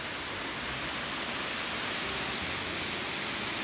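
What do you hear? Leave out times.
Mountain stream rushing, a steady even hiss of running water.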